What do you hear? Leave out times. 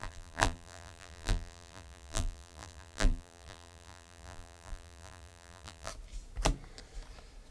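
Cardboard football trading cards being flicked through by hand one at a time, each card slid off the stack with a sharp click or snap at irregular intervals.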